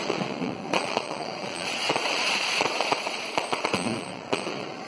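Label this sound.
fireworks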